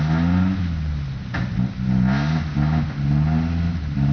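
Six-wheel dump truck's diesel engine revving hard, its pitch climbing and dropping again several times in a row.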